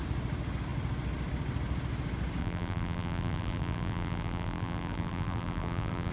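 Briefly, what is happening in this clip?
A steady low engine rumble, holding unchanged throughout.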